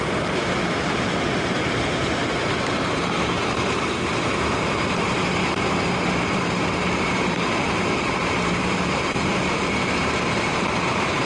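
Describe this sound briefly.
Steady car engine hum and road noise under VHS tape hiss.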